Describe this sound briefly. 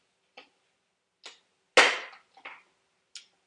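A series of sharp smacks.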